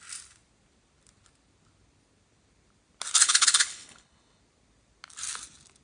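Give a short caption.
Small plastic toy cases clicking open and their loose plastic beads rattling and tipping out. The sound comes in short separate bursts of rapid clicking.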